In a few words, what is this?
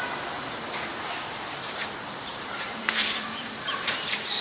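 insect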